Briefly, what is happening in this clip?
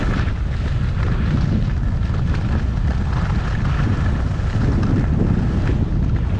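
Wind buffeting the microphone during a fast downhill ski run, a steady low rumble. Over it.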